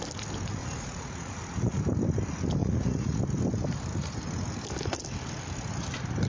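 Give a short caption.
Bicycle riding along a concrete sidewalk: a steady low rumble of tyres and wind on the microphone, with a few sharp clicks and rattles.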